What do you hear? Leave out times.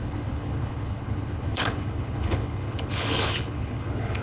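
TV LED backlight strips clicking and clattering lightly as they are handled, laid down and slid into rows on a bench, with a few sharper clicks and brief scrapes.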